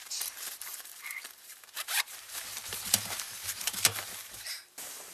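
Nylon ice fishing bibs rustling and swishing as they are pulled on, with scattered clicks and a few soft knocks. The sound breaks off abruptly near the end.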